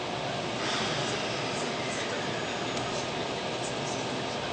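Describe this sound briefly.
Nishitetsu electric train pulling away from a station, heard from inside the passenger car: steady running noise.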